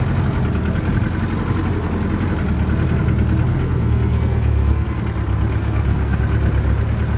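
Off-road vehicle's engine running steadily at low revs on a rough dirt track, heard from inside the cabin.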